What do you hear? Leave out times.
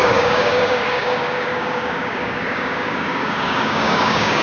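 Diesel locomotive passing with its train, the engine running loudly along with the noise of the wheels on the rails.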